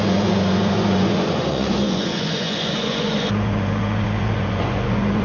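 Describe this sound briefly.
Wood-Mizer LT70 Super Wide band sawmill running as its blade cuts through a maple log, a loud steady machine hum over the sawing.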